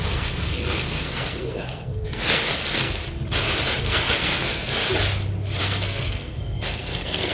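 Clear plastic bag crinkling as it is pulled over and wrapped around a potted bonsai tree, with a few short pauses in the handling.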